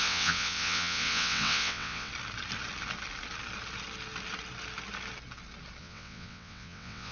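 Bacon and onions frying in a pan of cream sauce, sizzling as a spatula stirs them, with a single knock of the spatula on the pan early in. The sizzle drops abruptly about one and a half seconds in and quietens again later.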